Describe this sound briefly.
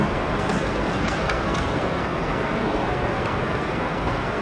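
Steady room hiss with a few faint clicks and knocks as a congregation settles into chairs.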